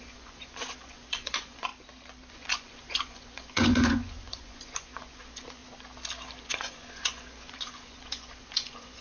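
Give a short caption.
Close-miked chewing and lip-smacking of a mouthful of fried rice and beef, with scattered small clicks as the utensils scrape the frying pan.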